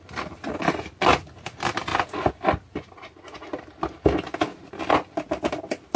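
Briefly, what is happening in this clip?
Cardboard doll box being torn open along its perforated tear tab, with a string of short rips, scrapes and crackles.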